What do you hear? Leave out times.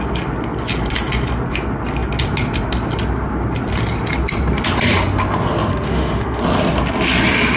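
Plastic toy track pieces and parts being handled, with irregular clicking and rattling and a few sharper snaps.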